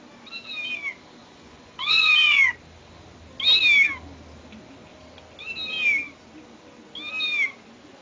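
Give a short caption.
Cat meowing over and over.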